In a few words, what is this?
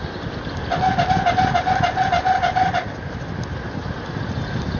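bicycle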